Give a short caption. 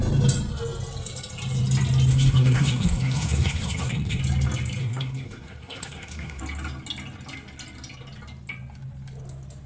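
Rinsing water draining off soaked poha (flattened rice) as a pot is tipped, the water pouring past a plate held over the pot's mouth into a steel bowl.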